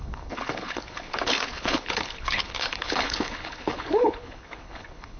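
Footsteps crunching irregularly through dry scrub and stony ground. About four seconds in there is one short call that rises and falls in pitch.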